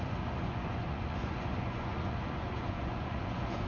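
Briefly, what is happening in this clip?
Scania K310UB city bus under way, heard from inside the cabin: the rear-mounted diesel engine and driveline hum steadily over road noise.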